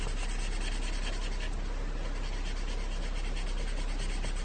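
Brush tip of an embossing marker rubbed back and forth across colouring-book paper, over a steady low hum.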